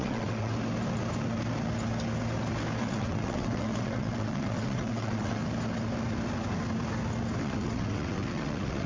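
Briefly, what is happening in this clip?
Heavy diesel engines of road-milling equipment running steadily: a Sakai ER501F cold-milling machine and dump trucks. The result is a constant loud drone with a low, steady engine hum underneath.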